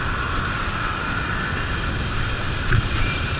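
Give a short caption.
Street sound heard from a moving bicycle: steady wind and road noise.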